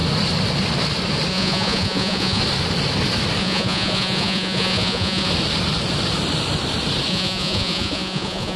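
High-pressure water gushing out of a large pipe outlet and rushing down a rocky channel: a loud, steady rush of white water that grows slightly fainter near the end.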